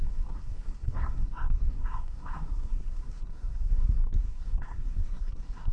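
Wind buffeting the microphone, a loud steady low rumble. Over it come about five short, high calls from a distance, bunched in the second and third seconds with one more near the end.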